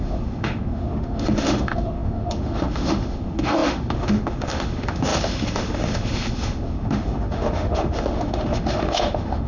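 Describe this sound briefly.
Trading cards, plastic card holders and a small card box being handled on a table mat: scattered clicks, taps and short rubbing sounds. A steady low hum runs underneath.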